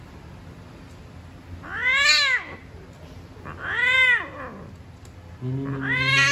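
Cat yowling three times during mating. Each drawn-out call rises and then falls in pitch, and the last is held over a lower, steady moan.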